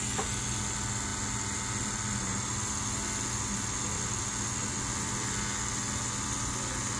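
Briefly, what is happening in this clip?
Tattoo machine buzzing steadily as it needles skin.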